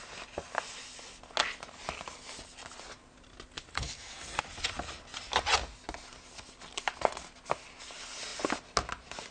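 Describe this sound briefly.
Metallized plastic film of a box-bottom pouch crinkling and crackling irregularly as it is flexed and handled.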